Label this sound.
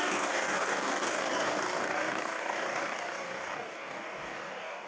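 go-kart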